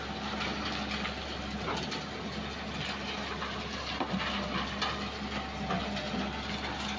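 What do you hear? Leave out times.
Hitachi hydraulic excavator's diesel engine running steadily as it digs sand and swings the loaded bucket.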